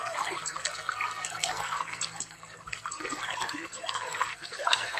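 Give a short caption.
Water trickling and gurgling in a small concrete irrigation ditch, with faint scattered ticks and drips.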